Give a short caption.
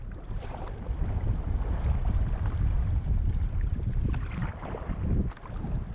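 Wind buffeting the microphone in a constant low rumble, with irregular splashing and sloshing of water around a kayak.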